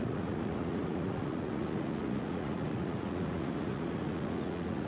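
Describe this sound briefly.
Brushless motor of an RGT Crusher RC rock crawler whining in three short high-pitched bursts as it is driven in short pulls up a boulder, over a steady background rush.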